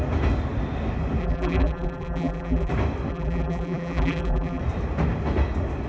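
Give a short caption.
Noto Railway diesel railcar running along the track, heard from inside the rear of the car.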